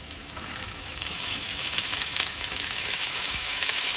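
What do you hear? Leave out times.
Chicken and frozen vegetables sizzling in a frying pan.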